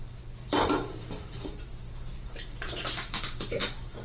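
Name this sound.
drinking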